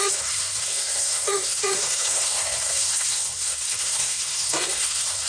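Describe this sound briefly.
HO-scale slot cars running laps, their tiny electric motors making a steady high whirring hiss, with several brief chirps scattered through it.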